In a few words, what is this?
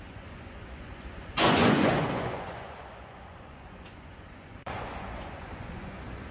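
rifle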